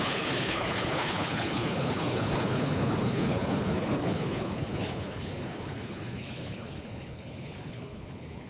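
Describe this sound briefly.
Jet roar from a Thai Airways Airbus A380's four Rolls-Royce Trent 900 engines on final approach. It builds to a peak as the aircraft passes close by.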